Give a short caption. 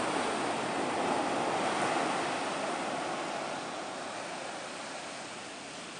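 Ocean surf breaking on a sandy beach.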